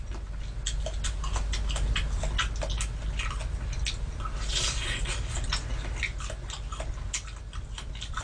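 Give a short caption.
Close-up chewing and wet mouth clicks of a person eating ripe persimmon, many short smacking sounds at an uneven pace, over a steady low hum.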